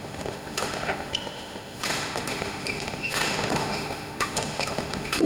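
Badminton rackets striking a shuttlecock in a fast doubles rally: a string of sharp, irregularly spaced hits, the loudest near the end. Short squeaks of court shoes come between the hits.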